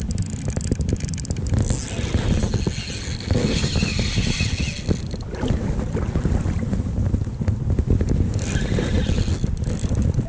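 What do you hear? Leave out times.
Steady wind rumble on the microphone.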